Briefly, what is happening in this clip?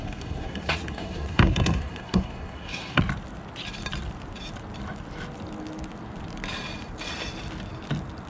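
Kitchen knife cutting barbecued lamb on a wooden cutting board: irregular knocks and clicks of the blade striking the board.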